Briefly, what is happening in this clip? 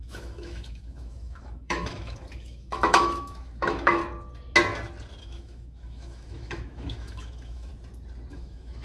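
Kitchen cooking sounds: scattered knocks and clinks of utensils against pots and containers.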